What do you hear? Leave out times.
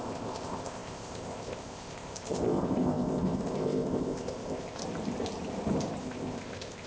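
Steady rain with rolls of thunder over it.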